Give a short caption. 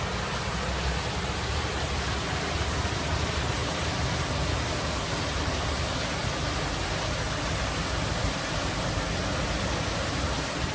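Heavy rain in an intense thunderstorm: a steady hiss of rain with wind rumbling on the microphone.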